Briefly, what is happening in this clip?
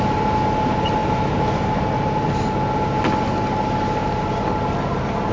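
Boat engine running steadily, a constant drone with a high whine over it that stays unchanged throughout.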